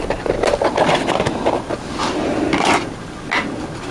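Handling noises from a perspex-fronted display case and a cardboard presentation box: scattered light clicks and rustles, with one sharp click about three and a half seconds in.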